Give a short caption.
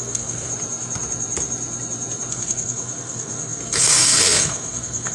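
Handling of a magnetic contactor and its wiring on a workbench.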